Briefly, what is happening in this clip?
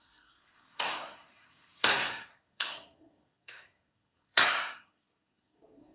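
Rock pigeons fighting with their wings: a series of sharp wing claps and swishes, about seven in all, coming singly at uneven intervals.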